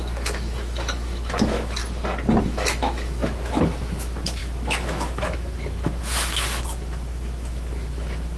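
Mouth noises of someone chewing a mouthful of pizza: soft, irregular clicks and smacks, with a breath about six seconds in.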